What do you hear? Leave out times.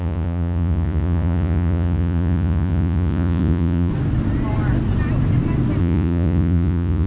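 Outdoor ambience: a steady low rumble, with indistinct voices of people walking nearby.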